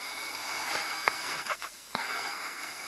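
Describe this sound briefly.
A person's breathing close to the microphone: three long, hissy breaths with short pauses between them, and a few faint clicks.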